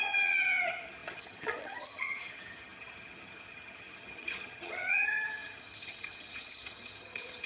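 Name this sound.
cat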